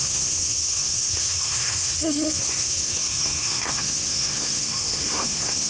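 A chorus of cicadas drones steadily at a high pitch, with a few faint distant voices.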